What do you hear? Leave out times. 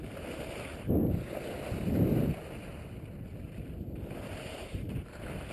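Wind buffeting the skier's action-camera microphone, with skis sliding over packed snow.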